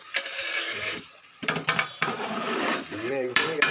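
A long metal spatula scraping and stirring thick biryani rice against the side of a large aluminium pot, heard in several separate scrapes, with people's voices talking over it.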